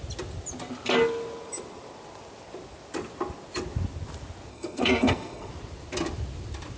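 Metal clanks and knocks from handling the steel parts of a tractor-mounted backhoe: a sharp clank about a second in that rings briefly, a quick run of clanks just past five seconds, and light clicks and taps between.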